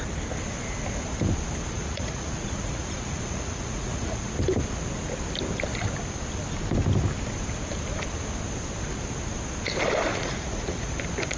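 Kayak paddle strokes pulling through calm river water, four strokes spaced two to three seconds apart, over a steady faint high-pitched tone.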